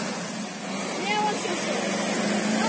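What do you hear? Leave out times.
Road traffic on a wet street, cars and a fire engine driving past.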